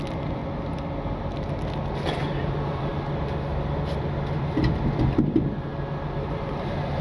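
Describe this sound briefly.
Steady hum of an idling truck engine.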